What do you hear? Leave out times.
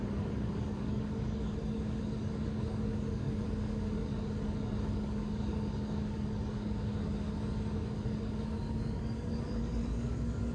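Boeing 717-200 cabin noise heard from a rear window seat beside its aft-mounted Rolls-Royce BR715 turbofan on approach: a steady rushing engine hum.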